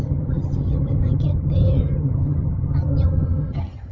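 Low rumble of a car heard from inside the cabin, with a woman's voice over it; it cuts off abruptly near the end.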